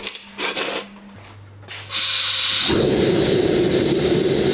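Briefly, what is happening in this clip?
Steel tray of rusty chain scraping and clinking as it is slid into a small gas forge.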